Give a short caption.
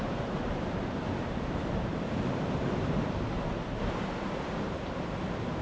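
Ocean surf breaking and washing over shoreline rocks, a steady rush of waves, with wind buffeting the microphone.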